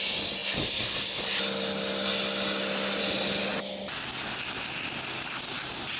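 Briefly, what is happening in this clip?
Wet abrasive blasting nozzle spraying a steady, loud hiss of water and grit against bare metal auto parts, with a steady machine hum underneath.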